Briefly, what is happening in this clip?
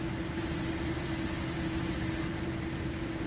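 Steady cabin noise inside a Boeing 787 Dreamliner taxiing on the ground, engines at idle, with a steady humming tone over a low rumble and hiss.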